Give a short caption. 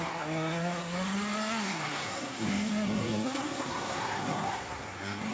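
Suzuki Swift hatchback's engine revving up and dropping back again and again as it is driven hard through a tight slalom.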